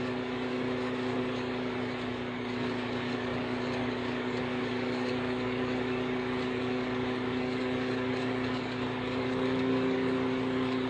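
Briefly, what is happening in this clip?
Small home rice-milling machine running steadily, a constant hum over an even rushing noise as the grain is milled.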